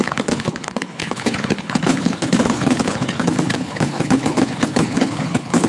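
Aerial fireworks bursting in rapid succession: a dense, unbroken run of sharp pops and bangs, many a second, with crackling.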